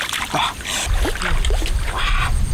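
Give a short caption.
Shallow pond water splashing and sloshing as a person wades in and snatches fish by hand, with a dog giving short barks now and then.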